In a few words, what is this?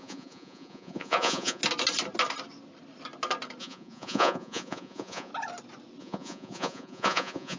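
wood handling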